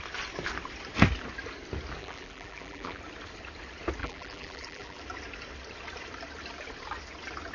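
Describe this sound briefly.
A small forest stream trickling over rocks.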